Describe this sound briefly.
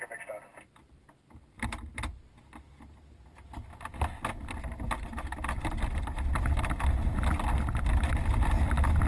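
ASK-21 glider's aerotow ground roll heard from inside the cockpit: a few clicks.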